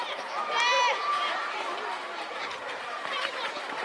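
Voices calling out and shouting during a youth football game, with one loud, high-pitched shout about a second in.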